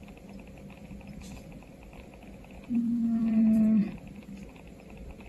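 A woman's voice holding a hesitant 'mmm' at one steady pitch for about a second, about two and a half seconds in, dropping at the end; otherwise faint room tone.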